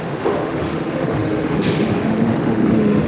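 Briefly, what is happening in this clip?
Steady machine noise of a busy gym, with treadmills and exercise machines running and a faint low hum underneath.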